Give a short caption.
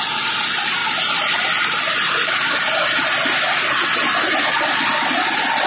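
Tractor-driven bajra thresher running.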